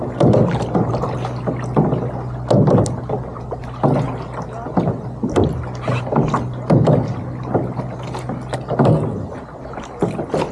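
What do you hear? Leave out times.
Lake water slapping and splashing irregularly against the hull of a small boat under way, over a low steady hum.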